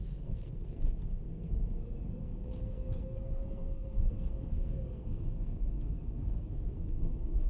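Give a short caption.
Steady low rumble.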